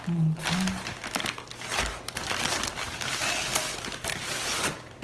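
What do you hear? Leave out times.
Plastic packaging crinkling and crackling as it is handled: an air-column bubble wrap tube and the plastic-wrapped kit inside being pulled apart.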